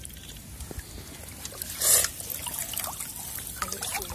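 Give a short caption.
Water trickling and splashing in shallow water as a wet monofilament gill net is handled and fish are taken from it, with a few short, separate splashes.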